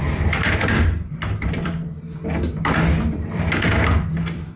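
Pocket door's wheeled hanger rolling along its aluminium overhead track as the door is slid to and fro, with a steady low rumble and a few louder scrapes and knocks as it reaches and hooks on the stop clip.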